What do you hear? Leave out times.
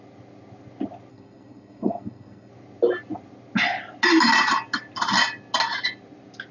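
A woman drinking water from a bottle.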